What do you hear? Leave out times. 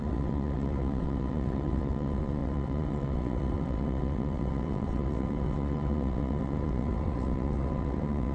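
Airbus A320neo jet engine and airflow noise heard inside the cabin in flight: a steady deep rumble with a steady high whine over it, unchanging throughout.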